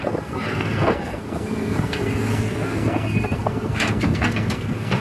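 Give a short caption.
Fishing boat's engine and deck machinery running with a steady low hum under wind, with scattered sharp metal knocks and clanks as a steel crab pot is handled on the deck.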